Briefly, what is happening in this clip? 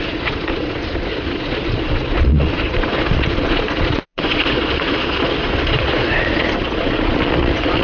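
Mountain bike rolling over a rough dirt trail, heard through a handlebar-mounted camera: tyre noise on the gravel and the bike rattling, with wind buffeting the microphone in gusts.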